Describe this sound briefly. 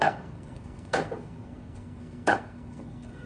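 Cleaver chopping raw meat on a wooden chopping block.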